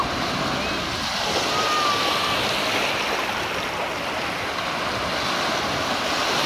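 Shallow sea surf washing in over a sandy shore: a steady hiss of moving, foaming water.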